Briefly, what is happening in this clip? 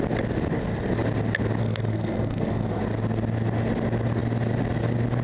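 Motorcycle engine running under way, with heavy wind rush on the microphone.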